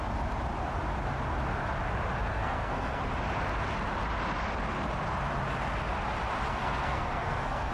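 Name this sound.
jet engine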